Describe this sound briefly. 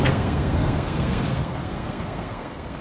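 Sea waves breaking and washing over rocks.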